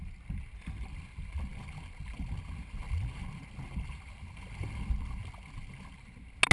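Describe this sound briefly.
Water rushing and splashing along a racing canoe as it is paddled, with wind rumbling on the camera's microphone.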